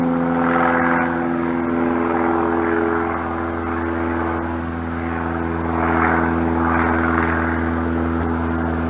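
A steady drone of several held low tones with a hiss above them, starting and stopping abruptly.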